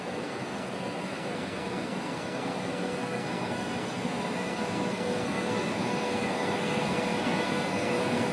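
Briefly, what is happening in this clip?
WAP7 electric locomotive sounding its horn.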